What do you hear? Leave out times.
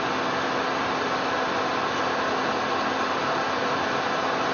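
Colchester metal lathe running steadily with its spindle turning a steel bar: a continuous mechanical whir with a steady low hum.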